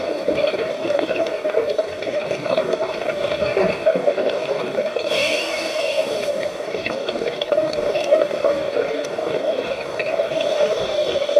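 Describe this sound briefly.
Scuba diver breathing through a regulator underwater.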